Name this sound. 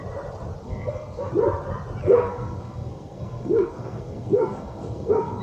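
dog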